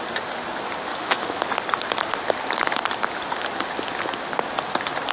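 Light rain at night, a faint steady hiss with individual drops tapping onto a wet surface, coming thicker in the middle and with one sharper drop about four seconds in.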